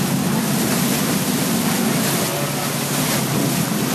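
Boat engine running steadily with a low hum, under a constant rush of water and wind on the microphone.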